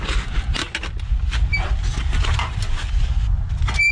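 Folding sheet-metal charcoal chimney starter being opened out in gloved hands: a run of light metal clicks and rattles, with a loud ringing metal clank about four seconds in. Wind rumbles on the microphone throughout.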